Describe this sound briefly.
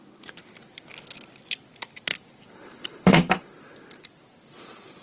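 Diagonal side cutters snipping and cracking away the thin plastic housing of an LED lamp, heard as a scattered series of sharp snaps.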